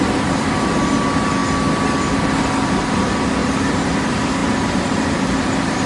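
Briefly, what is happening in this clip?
TCM horizontal hydraulic baler running: a steady machine hum from its hydraulic power pack, with a higher whine that comes and goes.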